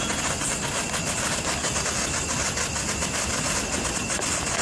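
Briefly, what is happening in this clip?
'Photo flash' strobe firework burning on the ground: it hisses.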